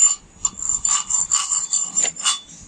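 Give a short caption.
A steel chipping hammer tapping along a vertical stick-weld bead to knock off the slag.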